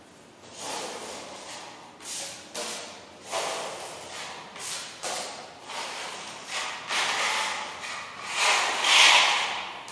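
Steel putty knife scraping and spreading wall putty across a plastered wall in repeated strokes, each a short rasping swell, about one a second, loudest near the end.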